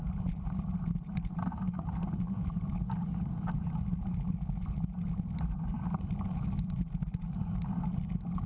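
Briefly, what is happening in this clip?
Steady low rumble of mountain bike riding noise on a dirt road, heard through a bike-mounted GoPro: tyres rolling over the dirt mixed with wind buffeting the camera.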